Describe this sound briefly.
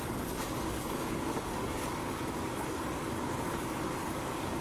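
Steady road and engine noise heard from inside a car's cabin as it moves through traffic.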